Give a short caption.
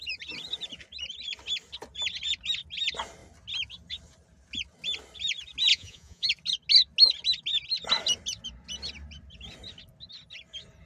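Brahma bantam chicks peeping.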